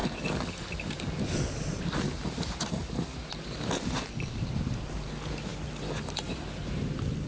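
Wind rumbling on a body-worn action camera's microphone, with scattered small clicks and handling noise as a baitcasting reel is cranked to retrieve a lure.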